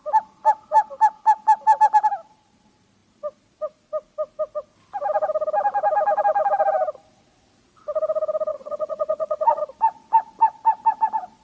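Owl calling in bouts of quick repeated hoots and rapid trills, each bout a second or two long with short pauses between.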